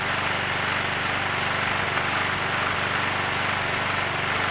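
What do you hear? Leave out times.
Walk-behind lawn mower engine running flat out with a loud, steady drone, fuelled on octane booster with more booster mixed into its oil.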